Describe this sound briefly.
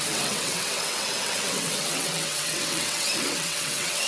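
Maytag Satellite vacuum cleaner running, a steady motor whine over rushing air, its pitch shifting now and then.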